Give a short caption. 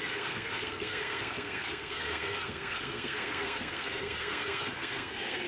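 A few metal clanks as the stainless steel roasting drum is handled.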